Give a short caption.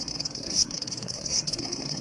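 Large brown cicada (aburazemi, Graptopsaltria nigrofuscata) singing: a loud, high, sizzling buzz that slowly fades.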